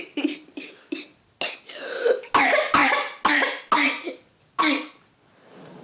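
A girl laughing, then a string of about five short, sharp coughs, the last about four and a half seconds in.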